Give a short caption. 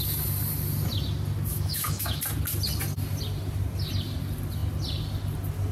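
Small birds chirping faintly, a few short falling notes, over a low steady hum.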